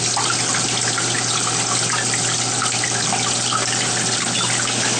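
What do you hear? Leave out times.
Water trickling and dripping in a planted paludarium, with many small scattered drips over a steady low hum.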